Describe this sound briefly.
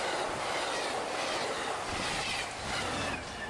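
Amtrak passenger train passing close at speed: a loud rushing rumble with regular clicks of the wheels over rail joints.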